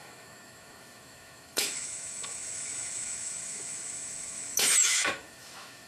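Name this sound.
ventilator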